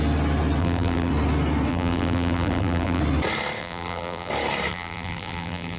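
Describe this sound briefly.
A small grass-mulching machine's engine running steadily under load.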